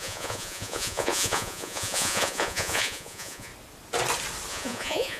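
A craft mat being picked up and moved off a cutting mat: scattered rustles and light knocks of handling, with a quieter pause about three and a half seconds in.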